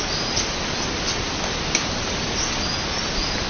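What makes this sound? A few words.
bird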